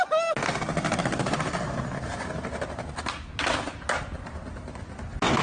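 Skateboard wheels rolling over tiled plaza pavement, making a fast rattling clatter from the joints. The clatter is broken about three times by sharp clacks of the board hitting the ground during flatground tricks. Near the end a louder, rougher rolling noise takes over.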